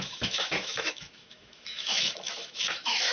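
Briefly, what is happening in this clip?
Sharp knife slicing a red cabbage into thin shreds on a wooden cutting board.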